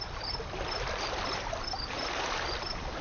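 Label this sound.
water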